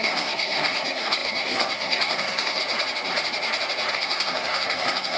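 Regner live-steam G-scale model of the Harz 2-10-2T 99 222 running on a roller stand, its wheels spinning in place. Rapid, even exhaust chuffs over a steady steam hiss.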